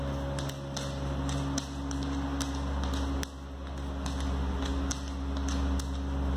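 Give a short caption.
Dogs' claws clicking on a hard floor as they move about, an irregular scatter of sharp ticks, over a steady background hum.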